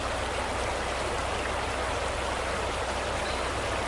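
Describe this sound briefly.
Steady rushing roar of a torrent of muddy floodwater.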